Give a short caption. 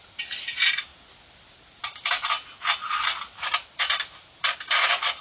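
Small metal lamp parts clinking and scraping as a perforated metal burner cup is fitted over the burner on the lamp's base.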